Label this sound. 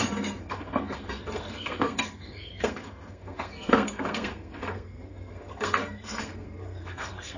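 kitchen drawer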